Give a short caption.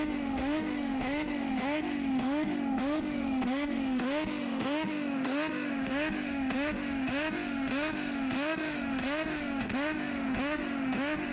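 Nissan 370Z's 3.7-litre V6 running through a large aftermarket exhaust.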